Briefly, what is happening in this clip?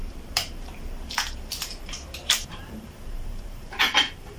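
Shelled hard-boiled eggs being grated on a flat plastic hand grater over a clay dish: about half a dozen short, irregularly spaced scraping strokes and clicks, the first the loudest.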